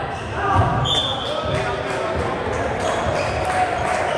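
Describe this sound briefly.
Volleyball rally in a large, echoing gym.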